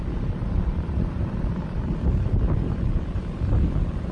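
Wind buffeting the microphone in uneven gusts, over the steady running of the bucket truck's engine that powers the boom hydraulics.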